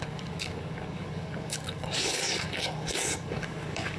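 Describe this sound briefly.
Close-miked chewing of a mouthful of tomato and onion salad.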